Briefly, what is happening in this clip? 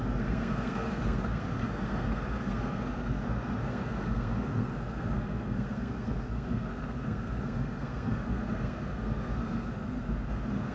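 Heavy rain falling on a car's roof and windshield, heard from inside the cabin as a steady, dense noise with a strong low rumble.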